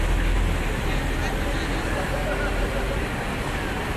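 Busy city street ambience: a steady hubbub of crowd chatter mixed with traffic noise, with a low rumble that eases after about a second.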